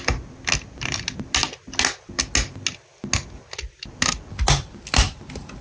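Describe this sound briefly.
LEGO bricks and plates being pressed and snapped together by hand.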